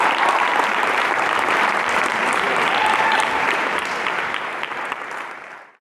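Audience applauding, a dense clatter of clapping that fades over the last two seconds and then cuts off.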